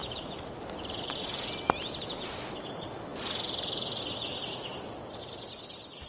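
Outdoor nature ambience: insects chirring in short, rapid pulsing trills, over a steady rushing background noise, with one sharp click about one and a half seconds in.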